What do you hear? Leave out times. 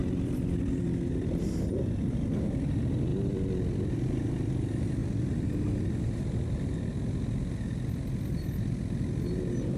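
Motorcycle engines: a 2012 Honda CBR1000RR Fireblade's inline-four idling steadily.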